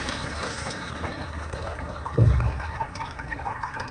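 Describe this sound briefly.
Cold water pouring onto boiled macaroni in a perforated steel colander, splashing and draining through the holes.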